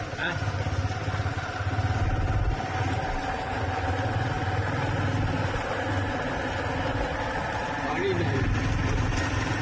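A vehicle engine running steadily while under way, with a low, uneven rumble throughout.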